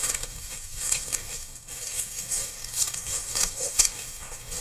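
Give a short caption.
Dried spearmint stems and leaves crackling and rustling as they are crushed and pushed down into a small crock pot by hand, a dense run of small irregular crackles.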